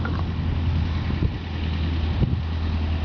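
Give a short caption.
Light plane's piston engine and propeller running at a low, steady idle during the roll-out after landing, a constant low drone.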